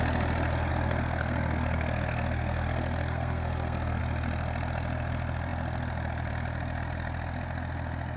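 Massey Ferguson 35 tractor engine running steadily while pulling a spring-tine cultivator through a worked field. It grows gradually quieter as the tractor moves away.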